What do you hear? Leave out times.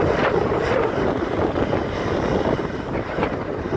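Boeing 737 MAX 8's CFM LEAP-1B turbofan engines.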